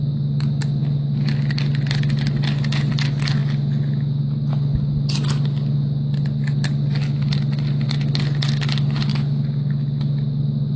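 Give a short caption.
Small clicks and scratchy scraping of a screwdriver working on a butane torch lighter's plastic housing as it is pried apart, coming in several short spells, over a steady low hum.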